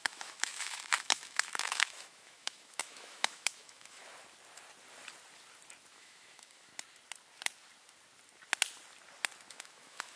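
Wood crackling and popping in a campfire: irregular sharp cracks, with a dense flurry about half a second in and another near the end.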